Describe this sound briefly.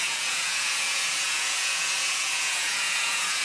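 Hair dryer blowing: a steady, even rush of air.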